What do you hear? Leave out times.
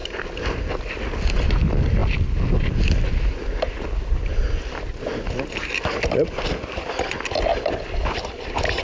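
Irregular clicks and knocks of a soldier's rifle and gear, with footsteps on dirt, as he moves in kit along a building wall.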